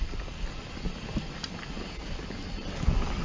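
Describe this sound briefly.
Mountain bike descending a dirt forest trail: a steady rumble of tyres on dirt and wind buffeting the microphone, with the bike rattling and knocking over roots and rocks.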